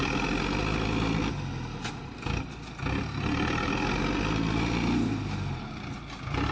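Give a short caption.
Sonalika DI 750 tractor's diesel engine labouring under heavy load on a steep sandy climb, rear wheels spinning in loose sand; the engine note swells and sags several times as it fails to pull up the slope.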